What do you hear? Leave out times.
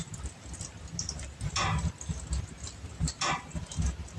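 Wood logs burning in a fireplace grate, crackling quietly with irregular sharp pops and clicks over a low steady rumble.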